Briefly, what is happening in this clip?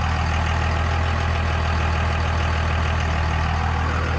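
A 2nd-gen Cummins 5.9 L inline-six turbo diesel idling steadily soon after starting, left running so the remaining air works out of its freshly bled fuel system.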